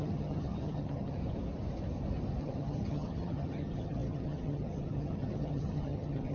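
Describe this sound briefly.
Mercedes-Benz Citaro city bus heard from inside the passenger cabin while driving: a steady low hum from the drivetrain over road rumble.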